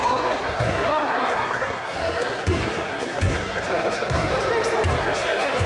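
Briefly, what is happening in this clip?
Basketball being dribbled on a wooden indoor court, a run of repeated thuds, with voices carrying through a large, echoing hall.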